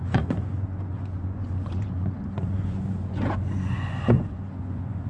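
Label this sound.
boat motor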